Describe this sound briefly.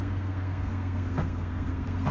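Honda Civic EG's four-cylinder engine heard from inside the cabin while driving.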